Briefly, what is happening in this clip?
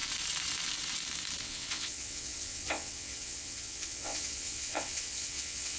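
Chopped green onions and sausage sizzling in a small square non-stick frying pan while being stirred with a silicone spatula.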